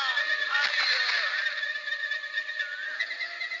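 A man's drawn-out cry falling in pitch and trailing off, then a steady high-pitched ringing tone held for about three seconds, and a quick rising whoop near the end.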